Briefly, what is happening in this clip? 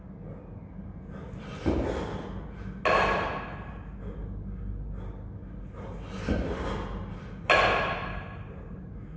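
A man breathing hard and forcefully through a set of double kettlebell jerks.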